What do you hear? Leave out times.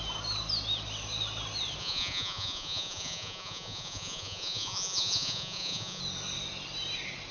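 A dense chorus of birds chirping and chattering, many short high-pitched calls overlapping one another, over a faint low hum.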